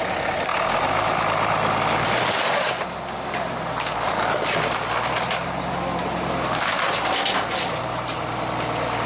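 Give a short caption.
A tractor's engine running under heavy load as it pushes down a wooden house, with wood cracking and splintering throughout.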